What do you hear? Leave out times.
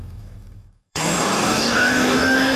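Radio-controlled hovercraft's electric fans running. A steady fan tone holds while higher motor pitches rise and fall repeatedly as the throttle changes.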